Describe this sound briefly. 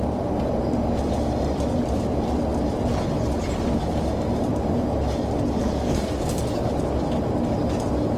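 Coach cruising on an open country road, heard from the driver's seat inside the cab: steady engine and road noise with no change in pace.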